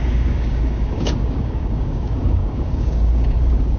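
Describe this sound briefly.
Car cabin noise while driving on a wet road in the rain.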